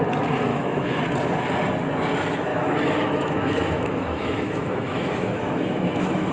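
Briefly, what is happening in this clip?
Handheld electric heat gun running steadily, its fan motor blowing hot air with a constant hum, while window tint film is heat-shrunk onto a car's rear windshield.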